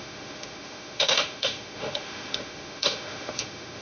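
Sharp plastic clicks and taps from a clamshell eMMC test socket on a chip programmer as a replacement eMMC flash chip is handled and seated in it: a quick cluster of three or four clicks just over a second in, another about three seconds in, and a few light ticks between.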